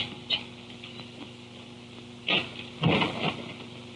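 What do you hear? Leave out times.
A single knock.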